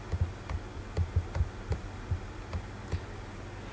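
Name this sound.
knocks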